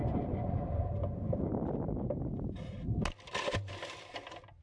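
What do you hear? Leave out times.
Wind rushing over the onboard camera of a half-scale Patriot model rocket as it comes down.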